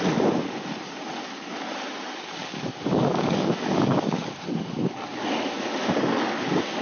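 Wind rushing over a phone's microphone while snowboarding downhill, with the board scraping over the snow in irregular louder surges, strongest about halfway through.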